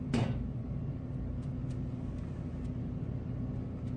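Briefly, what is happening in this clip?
Steady hum of a running Traeger pellet grill's fan.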